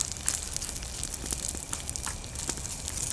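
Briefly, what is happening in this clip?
Sausage frying in a pan on a camping gas burner: a steady sizzle with many small scattered crackles and pops.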